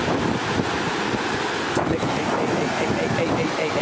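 Steady rush of a fast-flowing river, with wind buffeting the microphone. A single sharp click about halfway through.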